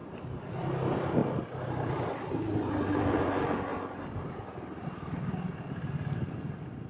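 Motorcycle engine running steadily under way, mixed with wind rushing over the rider's microphone.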